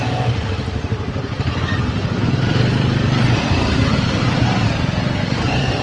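Motorcycle and scooter engines running in slow, packed two-wheeler traffic, with a steady low engine note.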